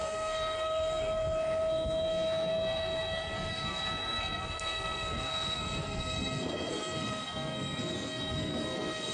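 A model airliner's 70 mm electric ducted fan running at steady throttle in flight: a high, even whine with overtones, over a low noisy rumble.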